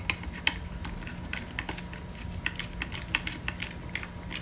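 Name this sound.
screwdriver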